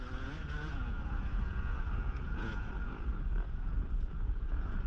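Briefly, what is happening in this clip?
Yamaha YZ250 two-stroke dirt bike engine revving up and down hard through rough terrain, with frequent knocks and clatters from the bike.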